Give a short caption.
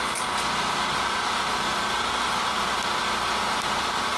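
A motor running steadily, with a few brief sharp ticks scattered through it.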